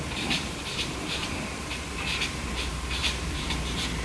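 Black pen scratching on paper in a string of short, quick strokes, about two to three a second, drawing rows of small overlapping scale shapes. Faint.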